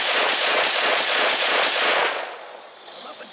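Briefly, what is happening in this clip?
Beretta BM59 rifle in 7.62 NATO fired rapidly in semi-auto.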